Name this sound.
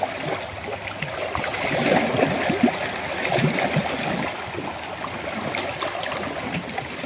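waves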